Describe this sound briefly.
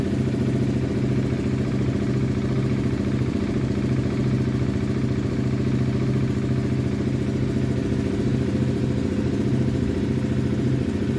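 Husqvarna 701's single-cylinder four-stroke engine idling steadily while still cold.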